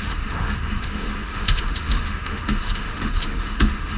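Steady low rumble of a fishing boat's engine with wind and water noise, and irregular sharp clicks and knocks scattered through it, the loudest a little before four seconds in.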